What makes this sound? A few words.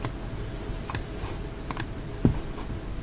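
mouse click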